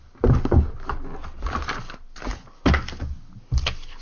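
Cardboard board-game box being handled and moved: a few dull thunks and knocks, about half a second, three seconds and nearly four seconds in, with light handling noise in between.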